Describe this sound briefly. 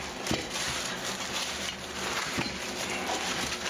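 A black nylon carrying bag being handled and opened by hand, its fabric rustling and crinkling without a break, with scattered small clicks.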